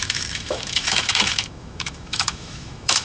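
Typing on a computer keyboard: a quick run of keystrokes for about two seconds, then a few separate key presses, the loudest near the end.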